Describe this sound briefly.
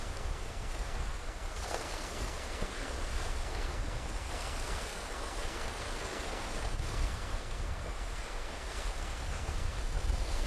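Wind buffeting the microphone in a low, uneven rumble over a steady wash of waves and surf.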